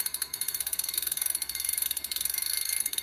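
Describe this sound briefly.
Shimano Stradic 2020 spinning reel's drag clicking rapidly as the spool turns against it.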